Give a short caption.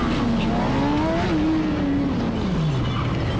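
Several motorcycle engines accelerating together, their pitches climbing and falling as the riders work through the gears.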